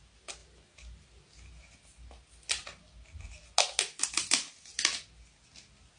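Cat's claws scratching and picking at textured wallpaper, giving irregular scratchy clicks, with a quick flurry of them about three and a half seconds in.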